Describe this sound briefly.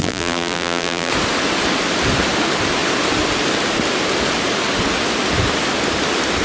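Steady rushing of a mountain stream.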